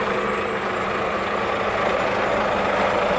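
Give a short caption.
Diesel engine of a loaded Volvo FH log truck running steadily at low speed.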